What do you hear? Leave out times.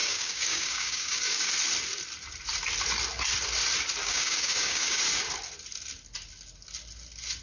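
Thin plastic carrier bag rustling and crinkling as fish are loaded into it, in several louder spells.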